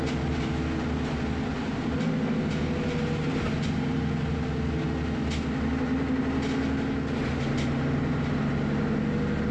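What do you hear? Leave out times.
Engine of a Mercedes-Benz Citaro O530G articulated bus running steadily while the bus drives, heard from on board.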